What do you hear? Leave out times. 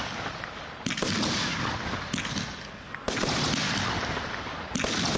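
Aerial firework shells bursting in quick succession.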